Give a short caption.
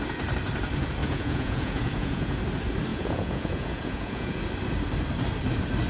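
Freight train's coal hopper cars rolling past close by: a steady rumble of steel wheels on rail with clicks at the rail joints and a faint high ringing above it.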